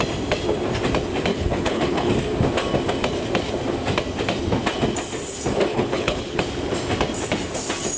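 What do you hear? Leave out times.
A 485-series electric train rolling slowly past over the points on curved track.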